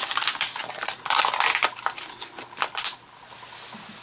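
Clear plastic bag crinkling as it is handled and tucked underneath the album, a run of quick crackles that stops about three seconds in.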